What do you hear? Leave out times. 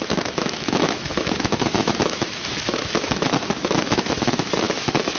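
San Severo-style daytime fireworks battery (batteria sanseverese): a dense, continuous run of loud bangs and crackles from bursting shells and firecrackers. It comes in long waves.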